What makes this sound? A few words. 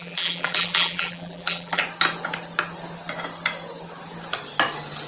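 spoon and bowl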